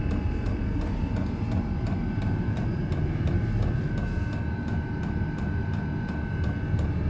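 Chinese all-in-one diesel air heater running on power level two of six: a steady combustion rumble and fan whine, with the fuel pump's quick, regular ticking.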